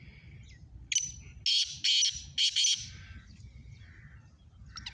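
Black francolin (kala teetar) calling: a loud call of about five short notes, from about a second in to past three and a half, with fainter calls before it and again near the end.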